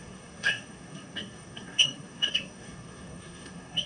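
Dry-erase marker squeaking against a whiteboard while drawing: a string of short, high squeaks, the loudest about two seconds in.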